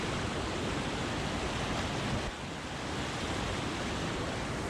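Waterfall pouring steadily, a loud, even rush of falling water close by.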